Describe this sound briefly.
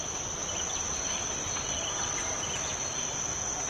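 Insects in full chorus, giving one steady high-pitched shrill.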